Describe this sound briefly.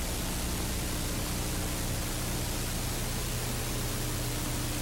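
Steady hiss with a low electrical hum underneath, the background noise of an old film soundtrack, unchanged throughout.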